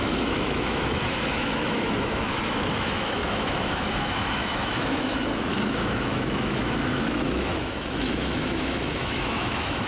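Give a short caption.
Four Predator 212 single-cylinder four-stroke engines on an all-wheel-drive go-kart running under load while it is driven, heard from the driver's seat. The engine note rises and falls repeatedly as the throttle is worked.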